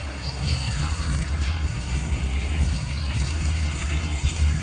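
Background ambience of a steady low hum with small birds chirping high above it in short, quick notes.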